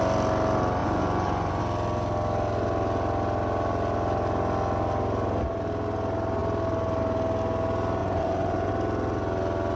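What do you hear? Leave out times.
Husqvarna Rider 970 ride-on mower's engine running steadily as the mower drives over the lawn.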